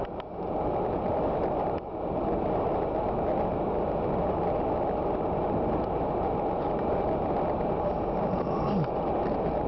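Loud, steady rumble of vehicles running in snow, dipping briefly about one and a half seconds in.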